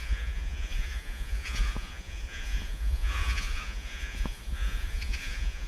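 Cross-country skis swishing along groomed snow tracks in a regular stride rhythm, about one swish every second and a half, with a couple of sharp clicks as the poles plant. A steady low rumble runs underneath.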